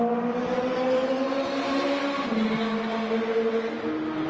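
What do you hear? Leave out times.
A Ford GT40's V8 engine revving.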